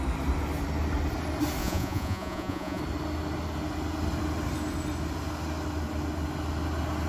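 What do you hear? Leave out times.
Rail maintenance machinery running on the track.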